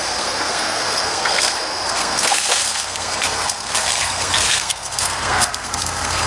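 A hooked largemouth bass splashing at the surface by the bank as it fights the line, with repeated sharp splashes between about one and a half and four and a half seconds in. Crickets chirp steadily behind it, and a low rumble rises near the end.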